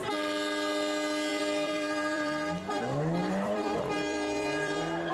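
A car horn held steady for about two and a half seconds amid a burnout. Then a car engine revs up and down in rising and falling sweeps, with crowd voices over it.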